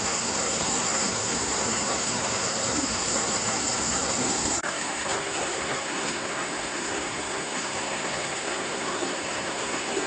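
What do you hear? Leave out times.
Stream water flowing.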